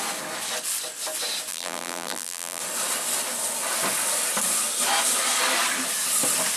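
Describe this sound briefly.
Water from a garden hose spray nozzle hissing as the jet hits a sheet-metal dog feeder and the ground around it, rising and falling as the spray moves.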